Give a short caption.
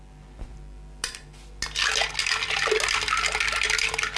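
Ice cubes clinking against a glass pitcher of iced tea as they are put in and stirred. A few single clinks come first.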